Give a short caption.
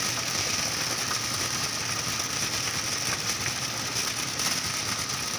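Crown MCH PJ-2000 Star combine harvester running steadily while harvesting corn.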